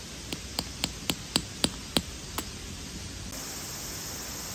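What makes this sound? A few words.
hammer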